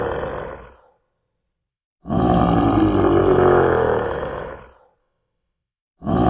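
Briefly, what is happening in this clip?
Lion roar, looped.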